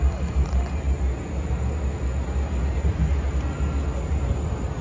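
Wind buffeting the microphone aboard a moving Skyway cable car: a steady low rumble that rises and falls.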